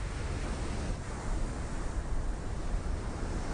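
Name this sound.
surf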